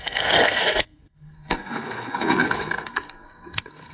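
Sharp cracks of a bat studded with 2.5-inch nails striking a water-filled plastic bottle and bursting it. There are several cracks: one about a second in that cuts off suddenly, and others near the middle and near the end, with a noisy outdoor hiss between them.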